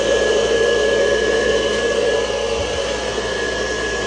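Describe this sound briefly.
Handheld heat gun blowing steadily over wet acrylic pour paint, a constant motor-and-fan noise with a steady whine, swelling a little at times as it is moved about.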